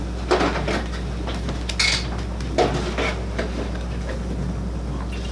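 Off-camera kitchen clatter: a few scattered knocks and clinks of dishes or containers being handled, over a steady low hum.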